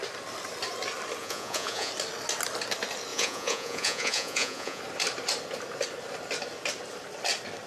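Large-scale toy train running on its track: a steady motor whir with irregular clicking from the wheels and rail joints, loudest in the middle as the train passes close.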